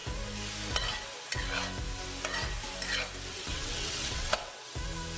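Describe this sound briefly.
Sliced meat and mushrooms sizzling in a hot stainless-steel wok.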